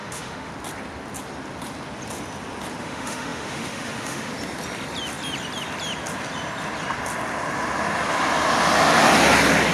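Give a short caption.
An SUV passing close by on the street.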